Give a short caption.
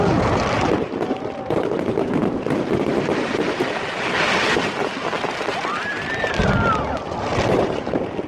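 Aerial fireworks bursting in a continuous display: repeated bangs and dense crackling run on with no real pause.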